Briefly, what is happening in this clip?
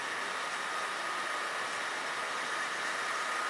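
HO scale model trains running past close by on a layout: a steady running noise over the hall's background hubbub.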